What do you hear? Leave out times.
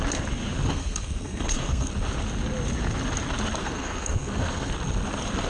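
Mountain bike ridden fast down a dirt downhill trail, heard from a camera on the rider or bike: wind rushing over the microphone, tyres on loose dirt, and the chain and frame clattering over bumps.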